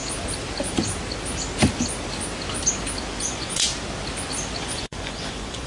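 High, short chirps repeating about three times a second, with a few faint knocks from thin cane strips being handled and one sharp crack a little past three and a half seconds in.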